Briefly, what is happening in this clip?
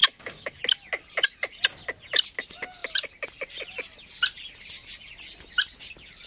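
Helmeted guinea fowl calling close by.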